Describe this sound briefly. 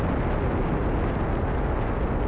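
Wind blowing over the microphone on the deck of a cruise ship at sea: a steady, deep rush that goes on without a break.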